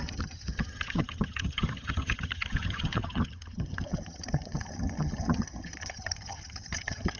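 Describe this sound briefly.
Water sloshing and gurgling, with irregular knocks and clatter through it.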